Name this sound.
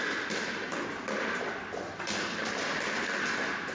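footsteps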